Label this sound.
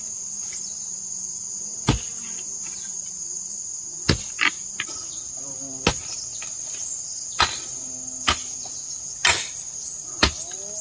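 knocks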